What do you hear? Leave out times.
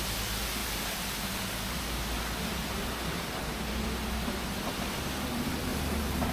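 Steady rush of waterfalls splashing onto rock, over the low, even hum of a safari ride truck's engine as it drives on.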